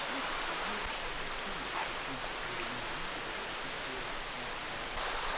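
Steady rush of river water flowing at a confluence. A thin, high steady tone, held for about a second at a time, comes and goes three times over it.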